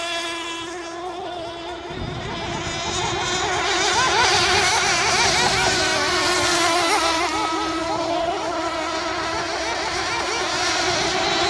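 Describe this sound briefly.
Several racing model hydroplanes' small engines whining at full throttle as they circle the course, their pitch rising and falling as each boat passes. The sound swells and fades several times as the boats come near and go away.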